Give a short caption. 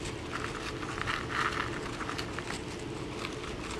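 A squirrel feeding in a dish of sunflower seeds and mixed seed: a run of small crackling clicks and rustles as it digs through the seeds and husks and cracks them.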